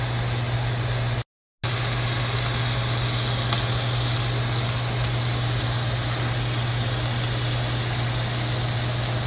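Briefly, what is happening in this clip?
Chicken breast pieces sizzling as they sauté with onion, garlic and whole spices in a nonstick pan, over a steady low hum.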